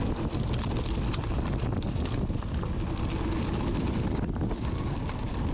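Wind rushing over the action camera's microphone as a mountain bike rolls fast down a loose gravel track, with the steady crunch and rattle of the tyres on the stones and the bike shaking over them.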